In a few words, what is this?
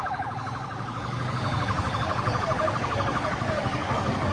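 siren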